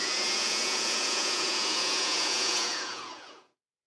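Electric food processor motor running loud and steady as its blade chops bell pepper, jalapeño and onion, then winding down and stopping about three and a half seconds in.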